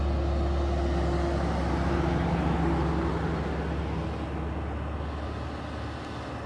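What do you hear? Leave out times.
Heavily loaded diesel trucks running up a grade and passing close by, engines steady under load with tyre noise on the road.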